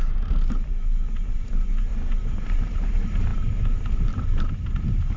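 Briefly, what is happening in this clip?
Mountain bike rolling down a dirt trail: wind buffeting the bike-mounted microphone and tyres rumbling on dirt, with scattered clicks and rattles from the bike.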